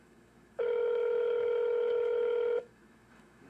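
Telephone ringback tone heard through a phone's speaker: one steady ring about two seconds long, starting about half a second in. It signals that the call is ringing through to the store's hardware department.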